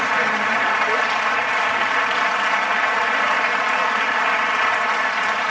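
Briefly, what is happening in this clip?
Large audience applauding steadily.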